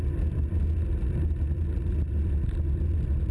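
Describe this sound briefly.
Loud, steady wind buffeting a bicycle's stem-mounted GoPro on a fast road-bike descent, a continuous low rumble.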